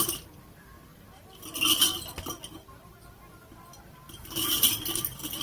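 Stainless steel nunchaku swung and caught in passes around the body, its chain and steel handles clinking and jangling in three short bursts about two seconds apart.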